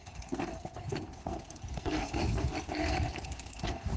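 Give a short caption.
BMX bike being ridden along a path and pavement.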